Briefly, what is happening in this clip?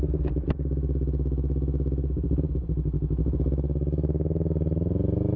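Yamaha MT-25's 250 cc parallel-twin engine running through an aftermarket R9 H2 full-system exhaust.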